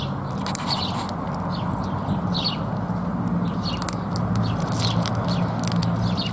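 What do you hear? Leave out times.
Small birds chirping in quick, continuous runs of short high notes, with a few sharp clicks and a low steady hum underneath.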